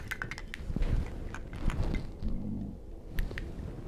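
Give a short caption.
Plastic bulbs on a string of large Christmas lights clicking and rattling against one another as the string is handled.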